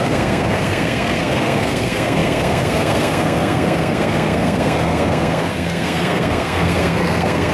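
Ocean surf washing against the rocks and reef, mixed with steady wind noise on the microphone.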